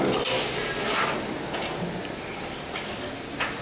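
Papers being handled at a meeting table: a few short handling sounds over quiet voices.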